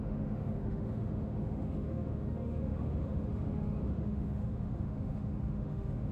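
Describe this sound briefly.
City bus heard from inside the passenger cabin while driving: a steady engine and drivetrain drone with road noise, its whine gliding up and down in pitch as the bus changes speed.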